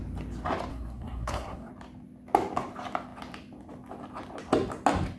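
Scattered light clicks and rustles as a Zebronics Lark Bluetooth neckband and its cable are worked loose from the moulded plastic tray of its box. A sharper click comes about two and a half seconds in and another near the end.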